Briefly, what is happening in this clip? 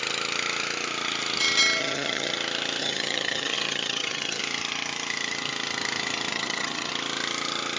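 Kisankraft KK IC 100P power weeder's engine running steadily as the machine works between cotton rows.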